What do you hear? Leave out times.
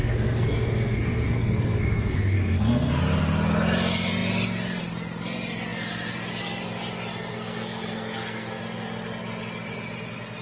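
Diesel truck engines of a Cummins cabover semi and Duramax pickups running hard at full throttle under a heavy pulling load, loud and steady.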